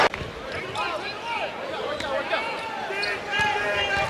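A crowd cheer cuts off abruptly just after the start. Then quieter live basketball sound follows: sneakers squeak on the hardwood floor, a ball is dribbled, and the arena crowd murmurs faintly.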